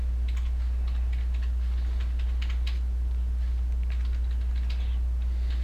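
A steady low hum with faint, irregular light clicks scattered through it.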